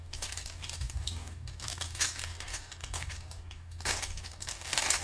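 Plastic trading-card pack wrappers crinkling and tearing as packs are opened by hand, in irregular crackles that get busier and louder in the last two seconds.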